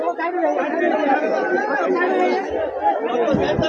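A crowd of people talking at once, many voices overlapping into a steady chatter.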